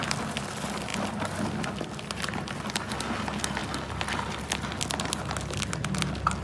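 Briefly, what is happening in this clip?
Many mice scrambling over one another in a plastic bucket: a dense, irregular scratching and rustling of claws and bodies against the plastic.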